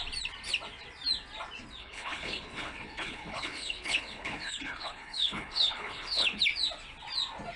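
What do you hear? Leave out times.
Chicks peeping.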